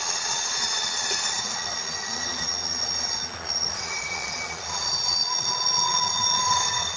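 Iowa Scaled Engineering Squealer sound module playing recorded railway wheel squeal through its speaker, triggered by motion sensors as an HO scale freight train passes through a curve: a high squeal until about three and a half seconds in, a short lower squeal, then another high squeal from about five seconds in that stops near the end. Beneath it, a low rumble of the model train rolling on the track.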